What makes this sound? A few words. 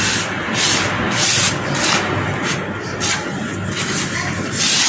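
hand mixing flour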